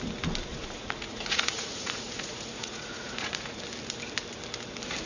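Spatula stirring through a large pot of hot, freshly steamed jollof rice, with sizzling and many short crackling ticks from the pot.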